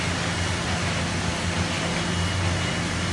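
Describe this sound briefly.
Thermal film laminating machine running steadily: a constant low hum under a wash of mechanical noise.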